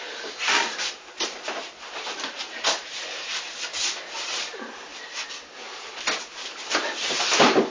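Rapid brushing and slapping of hands and forearms against skin and shirt sleeves as two people trade strikes and blocks in close-range sticky-hands sparring, with a louder burst near the end.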